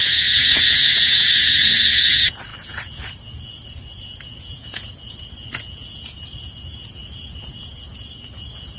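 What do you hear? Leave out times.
Evening chorus of crickets and other insects, a dense high-pitched shrilling.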